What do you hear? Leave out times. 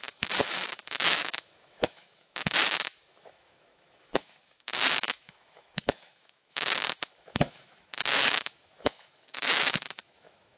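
Aerial fireworks going off in quick succession.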